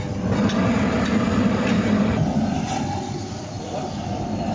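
Gas wok burner running hard with food frying in the pan, with a few faint clinks. The steady noise cuts off suddenly near the end.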